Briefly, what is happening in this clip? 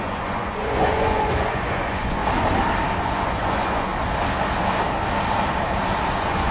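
Rajdhani Express passenger coach running at about 128 km/h: a steady rumble and rattle of the wheels on the rails, with another train passing close alongside.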